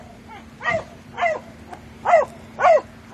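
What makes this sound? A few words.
dog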